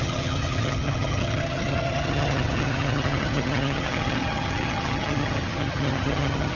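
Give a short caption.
UTB U445 DT tractor's three-cylinder diesel engine running at a steady pace while the tractor drives along, heard from inside the cab, with a faint whine that drifts slightly up and down in pitch.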